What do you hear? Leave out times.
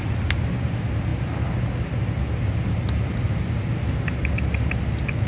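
Blue-and-gold macaw gnawing on a wooden log: sharp clicks of its beak on the wood.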